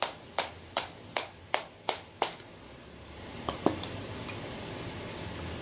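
Tin of Copenhagen dip being packed: a steady run of eight sharp snaps, about three a second, as the can is whipped against the fingers, stopping about two seconds in. Two softer clicks follow near three and a half seconds in, then only room tone.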